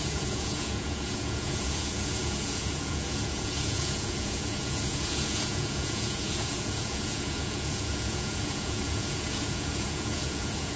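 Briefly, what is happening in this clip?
Meat strips, onion and garlic sizzling steadily in hot oil in a nonstick frying pan.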